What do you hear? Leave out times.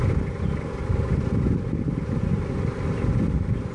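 Safari vehicle's engine running at low revs, a steady low rumble.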